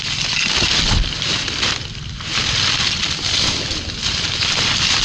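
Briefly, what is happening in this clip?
Dry leaf litter and undergrowth rustling and crunching in several bursts as someone pushes through on foot, with a couple of dull thumps.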